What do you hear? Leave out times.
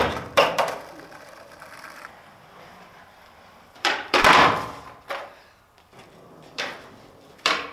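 Skateboard tricks on a hard floor: sharp wooden clacks of tail pops and the deck and wheels slapping down and clattering. They come in four bursts of attempts, each echoing in the large empty hall.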